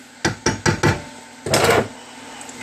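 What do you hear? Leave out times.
Hammer blows on the metal casing of a Zündapp KS 600 motorcycle gearbox during disassembly.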